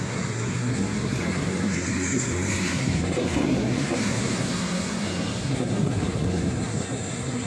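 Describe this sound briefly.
City road traffic, with car and motorcycle engines running close by, heard from a moving bicycle with wind rushing over the microphone. The sound is steady, with a low engine hum that comes and goes.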